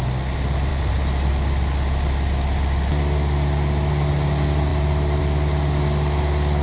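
Cessna 172's piston engine and propeller running, heard from inside the cabin as a steady drone. It grows louder about half a second in and changes pitch about two and a half seconds in, as power comes up after lining up on the runway.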